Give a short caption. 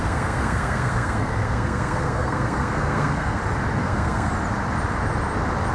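Amtrak GE Genesis diesel locomotive accelerating out of a station with a passenger train, its engine working hard under load with a steady heavy rumble.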